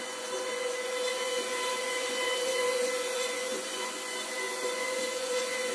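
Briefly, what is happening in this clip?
CNC router spindle running at steady speed with a constant high whine over a hiss as its bit carves a pyramid pattern into a wooden panel.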